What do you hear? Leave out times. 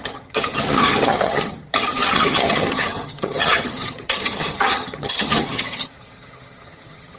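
A metal spoon stirring and scraping inside an aluminium pot of thick crab curry, with clinks against the pot's sides, in two bouts.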